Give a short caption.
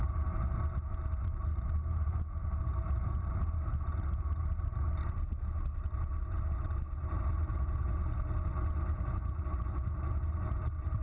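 Wind rushing over a GoPro's microphone on a bicycle descending a road at speed.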